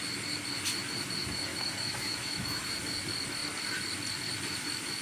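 Steady rain on a plastic tarp roof, with insects trilling in a high, evenly pulsing note throughout. A single sharp click about a second in.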